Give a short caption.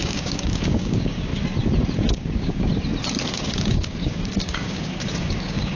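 Pigeons flapping their wings as they flutter up and land, an irregular run of short flaps and sharp clapping strokes.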